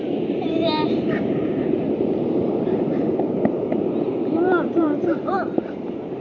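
Steady rushing beach ambience. A young girl's high voice calls out briefly about half a second in, and makes a few short high-pitched sounds around four and a half to five and a half seconds in.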